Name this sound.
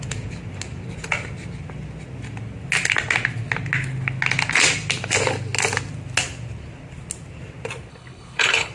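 foil lid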